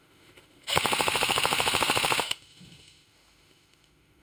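Airsoft electric rifle firing one rapid full-auto burst, about a second and a half long, about a second in.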